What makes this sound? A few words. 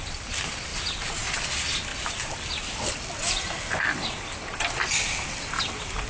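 eating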